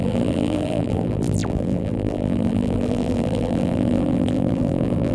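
Nissan Skyline R32's engine heard from inside the cabin under hard throttle while drifting. The revs climb, drop back about half a second in, then climb slowly and hold high.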